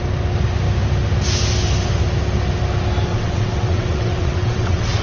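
Deep, steady rumble of a train, with a short hiss of released air about a second in and a fainter hiss near the end.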